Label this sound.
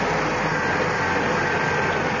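wheel loader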